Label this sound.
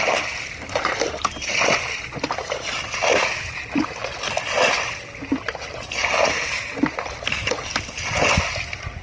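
water splash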